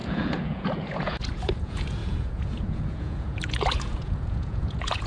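Boots sloshing and squelching through shallow water and soft mud, with a few short, sharp splashes.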